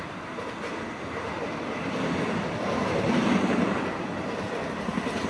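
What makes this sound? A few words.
freight train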